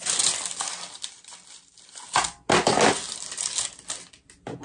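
Paper packaging of a gift box crinkling and rustling as it is unwrapped, with a few louder crackles about two and a half to three seconds in.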